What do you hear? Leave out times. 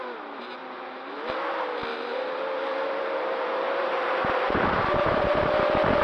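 Quadcopter's electric motors and propellers whining.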